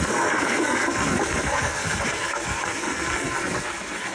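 Kohler Kingston wall-hung toilet flushing through its flushometer valve: a strong rush of water swirling down the bowl, fading toward the end as the flush finishes. The single flush clears a washcloth from the bowl.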